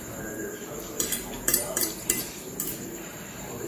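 A metal fork clinking and scraping against a plate while food is picked up, about five quick clicks about a second into the clip.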